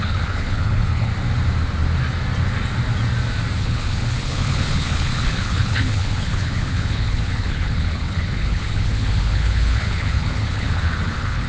Taiping River, Taitung City - The river
The other side of the river there mower noise, The sound of the wind moving the leaves, Zoom H6 M/S
Taitung County, Taiwan, January 2014